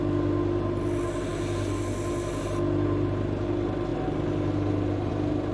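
Bench grinder running steadily with its motor hum while a thin metal dart tip is sharpened against the wheel: a high hissing grind briefly at the start and again from about a half to two and a half seconds in, then the grinder runs on with nothing touching the wheel.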